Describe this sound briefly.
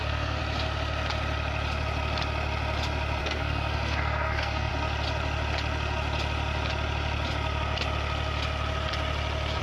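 Ghazi tractor's diesel engine running steadily under load, driving a tubewell pump through its PTO shaft.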